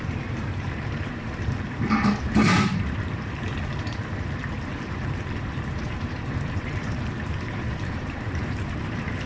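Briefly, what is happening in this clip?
Braised fish broth simmering in a wok on a gas stove, a steady hiss and bubble.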